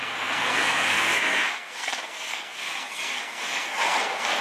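An InterCity 125 High Speed Train passing at speed: the leading Class 43 power car's diesel engine sweeps past with a steady low engine note, then the Mark 3 coaches follow with a fast, rhythmic clickety-clack of wheels over the rail joints.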